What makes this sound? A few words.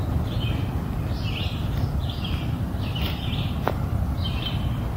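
bird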